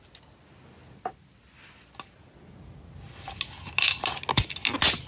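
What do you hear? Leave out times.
Hard plastic containers being handled and tapped: scattered sharp clicks and knocks in short clusters, with quiet gaps between.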